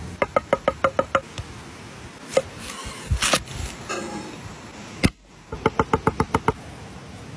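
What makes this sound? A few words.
knife chopping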